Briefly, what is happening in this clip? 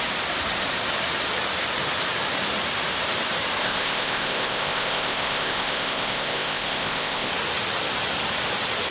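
Waterfall cascading down a rock face: a steady rushing hiss of falling water.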